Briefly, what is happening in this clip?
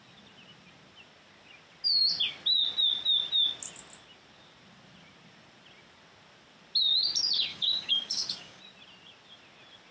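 Male blue-and-white flycatcher singing.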